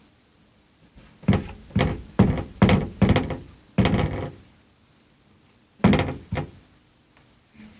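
Vanity cupboard doors knocking against their frame as a cat paws and pulls at them: a quick run of about six thuds, then two more a little later and a faint one near the end.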